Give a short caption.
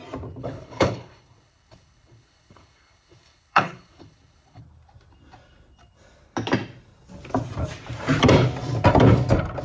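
Wooden board being slid and knocked against a mitre saw's fence and table: a few single knocks early on.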